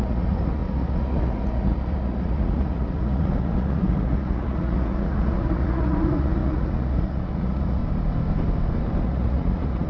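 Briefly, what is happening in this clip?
Kawasaki Versys 650's parallel-twin engine running steadily at highway cruising speed, with a constant low hum and heavy wind rumble on the microphone.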